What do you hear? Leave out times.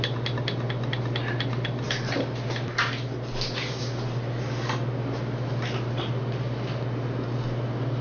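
Butcher's knife scraping and clicking against beef rib bones.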